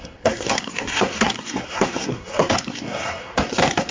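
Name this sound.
rifle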